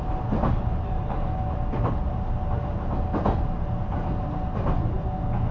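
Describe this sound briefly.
JR East E129-series electric train car KuMoHa E128-114 running along the line.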